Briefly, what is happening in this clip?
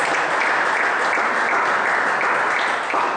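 Spectators applauding a won point in a table tennis match.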